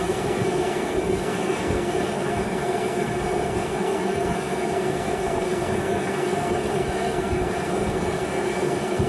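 Shop heater running: a steady hum of several held tones over a constant rush of air.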